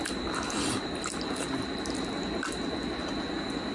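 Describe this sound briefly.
Close-miked sounds of a person eating rice and curry by hand: wet chewing and mouth smacks, with many short scattered clicks and soft squelches as fingers mix the rice. A faint steady high-pitched whine runs underneath.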